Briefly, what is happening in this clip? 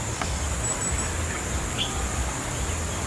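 Insects droning steadily on one high pitch in rural fields, over a low rumble.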